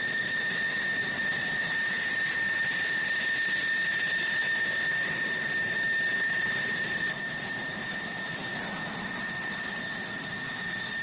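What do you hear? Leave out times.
F-16 Fighting Falcon's single turbofan engine at taxi power: a steady high-pitched whine over a rushing hiss.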